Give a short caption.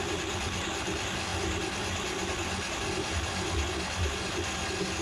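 Electric drum-type drain-cleaning machine running, its spinning cable fed into a grease-clogged kitchen sink drain line.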